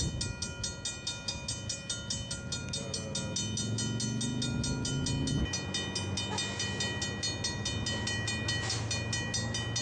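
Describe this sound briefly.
Railroad crossing warning bell ringing continuously in a rapid, even stroke while the crossing signals flash with no train present.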